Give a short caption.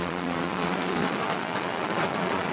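JCB 414S wheel loader's diesel engine running under load while it scrapes and pushes manure slurry, its pitch rising and falling as the revs change.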